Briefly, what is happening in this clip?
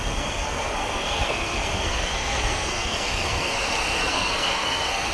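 XK X300 quadcopter's motors and propellers whining, the pitch wavering as it flies.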